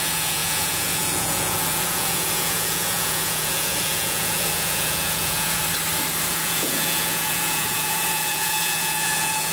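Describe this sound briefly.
Large log band sawmill running steadily, a loud constant machine noise with a steady low hum.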